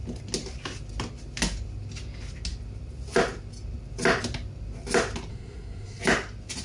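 Kitchen knife chopping raw potato into wedges, its blade knocking on a plastic chopping board: light, irregular cuts at first, then four louder chops about a second apart from about three seconds in.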